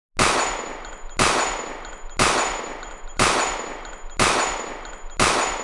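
Six single gunshots, one a second, each trailing off in a long echo with a thin high ring after it. A few quick clicks come just before the first shot.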